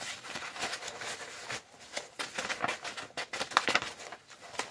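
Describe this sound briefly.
Sheets of printed paper rustling and crinkling as the pages of a printed manual are turned and leafed through by hand, in irregular handfuls with short pauses.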